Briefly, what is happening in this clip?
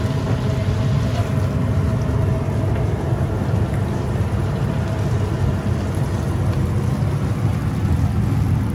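Butter, caper and lemon sauce bubbling and sizzling in a cast-iron skillet, a steady frying hiss with a few sharp clicks of crockery or utensils.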